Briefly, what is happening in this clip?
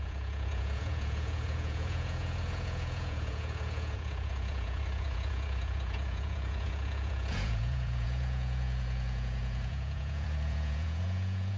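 Pickup truck engine heard from inside the cab.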